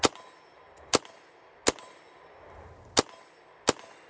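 Calico M900 9mm semi-automatic carbine fired six times at an uneven pace, about half a second to a second between shots, while its sights are being zeroed.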